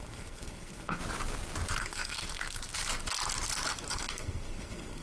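Foil wrapper of a baseball card pack crinkling and tearing as it is ripped open by hand, after a single sharp click about half a second in.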